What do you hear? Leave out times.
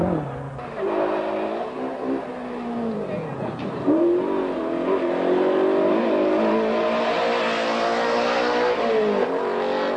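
Race car engines revving hard through a cone slalom, the pitch climbing and falling with gear changes and lifts off the throttle.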